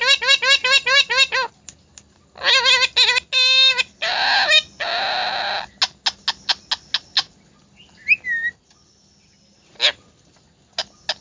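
Indian ringneck parrot vocalizing: a fast run of repeated pitched calls, about eight a second, a few more calls, then harsh raspy noises, followed by a rapid string of clicks and a few scattered clicks.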